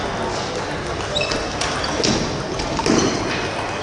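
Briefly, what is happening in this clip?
Table tennis balls clicking off bats and tables in a large, echoing sports hall: many sharp ticks at irregular intervals from the rally and from neighbouring tables, with short high squeaks over a murmur of voices.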